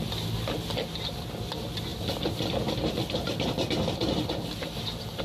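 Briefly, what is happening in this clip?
Food sizzling as it fries at a street-food stall.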